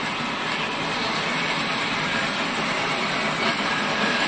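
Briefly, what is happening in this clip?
Large sawmill band saw ripping a long timber beam lengthwise: a steady sawing noise of the blade running through the wood.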